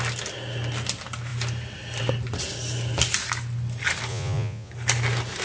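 A plastic zip-top sandwich bag and Humidipak humidity packets crinkling faintly as the packets are handled and slid into the bag. Underneath is a low hum that pulses evenly, a little faster than once a second.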